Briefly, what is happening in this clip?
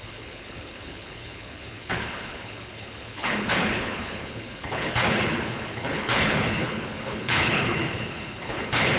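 5-ton electro-hydraulic die forging hammer striking hot steel in a closed die, forging a connecting rod.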